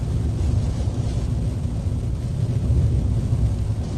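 Steady low rumble of a car driving at highway speed, heard from inside the cabin, with tyre hiss from the rain-soaked road and rain on the windshield.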